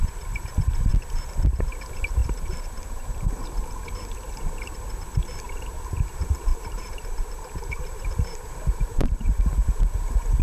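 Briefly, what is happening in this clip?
River current moving around a camera held underwater, heard as a muffled, uneven low rumble, with a few sharp clicks.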